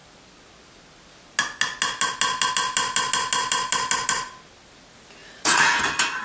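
A metal serving spoon tapped rapidly against a ceramic baking dish, about six ringing clinks a second for nearly three seconds, then a brief clatter of dishware about a second later.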